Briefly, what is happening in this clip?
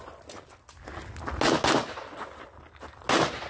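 Handgun shots fired in quick pairs, two to a target, in a practical shooting stage.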